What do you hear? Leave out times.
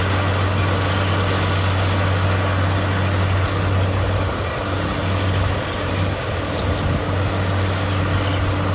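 Tractor engine running steadily with a constant low hum while it works a rear-mounted tillage implement through a weedy field.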